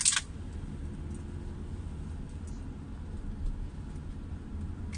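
A car driving on a wet road, heard from inside the cabin: a steady low rumble of road and engine, with one short, sharp hiss about a quarter second in.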